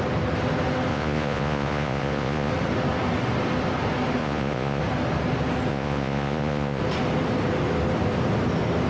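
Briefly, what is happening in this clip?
Steady city road-traffic noise from buses, cars and motorbikes on a busy multi-lane road.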